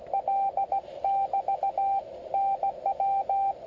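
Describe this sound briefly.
Morse code (CW) signal from a Yaesu FT-817D transceiver's speaker: a single steady beep keyed on and off in dots and dashes over the narrow band of hiss passed by its CW filter. It is a station being received and copied by hand.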